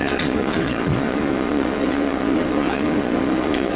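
Spatula scraping and tapping against the stainless-steel bowl of a stand mixer: scattered short clicks and scrapes over a steady hum.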